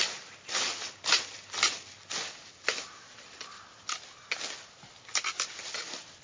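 Hand sickle cutting through weeds close to the ground: a quick run of crisp slicing, tearing strokes, about two a second.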